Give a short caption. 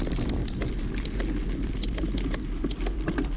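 Heavy wind rumble on the microphone of a moving mountain bike, with frequent short knocks and rattles from the bike rolling over rough ground.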